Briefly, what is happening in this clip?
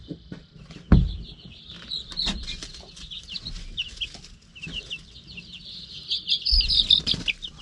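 A brood of baby chicks peeping.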